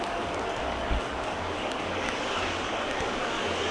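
Steady outdoor background noise, a low rumble under a soft hiss, with one faint soft thump about a second in.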